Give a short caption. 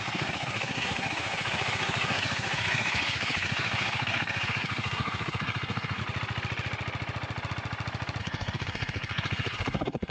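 2020 KTM 390 Duke's single-cylinder engine idling.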